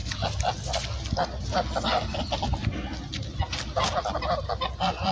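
A flock of white domestic geese honking in many short calls, several a second, overlapping one another.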